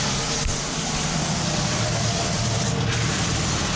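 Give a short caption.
Aerosol can of cooking spray hissing steadily as it is sprayed along the bottom edge of a snowplow blade, over a low hum.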